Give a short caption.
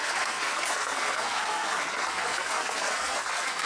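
Crowd applauding, a dense and steady patter of many hands clapping.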